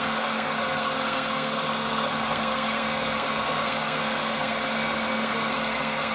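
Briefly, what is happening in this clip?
Milling machine spindle running steadily at high speed as a small end mill is fed gently into a bronze valve part, cutting grooves. It is an even motor hum with a steady whine and no breaks.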